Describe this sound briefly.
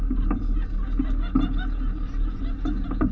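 Tour boat's engine droning steadily, with passengers chattering and a few sharp knocks on deck.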